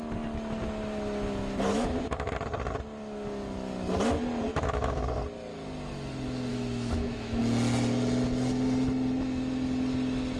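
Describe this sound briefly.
Porsche 991 Turbo S's twin-turbo flat-six held at steady high revs on launch control.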